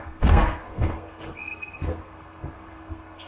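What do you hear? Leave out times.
A series of heavy thuds and knocks.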